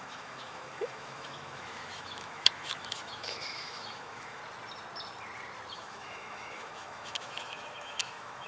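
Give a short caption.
Outdoor ambience: a steady hiss with faint bird chirps and a few sharp clicks.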